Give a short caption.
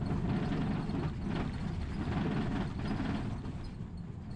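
Route bus heard from inside the cabin at the front, its engine running steadily under road and tyre noise.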